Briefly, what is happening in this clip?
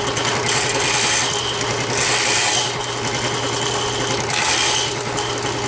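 Ridgid K-60 sectional drain-cleaning machine: irregular clattering and rustling as its cable sections are handled.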